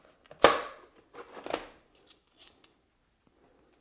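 Dry craft materials handled on a wooden tabletop: one sharp crackle about half a second in, then a couple of softer rustles.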